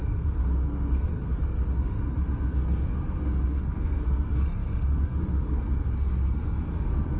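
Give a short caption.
Locomotive hauling a freight train at speed, heard from the driver's cab: a steady low rumble of wheels on rail and running gear.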